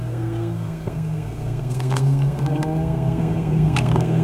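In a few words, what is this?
motorcycle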